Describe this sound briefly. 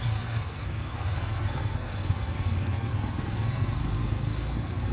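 Rain falling steadily on concrete ground.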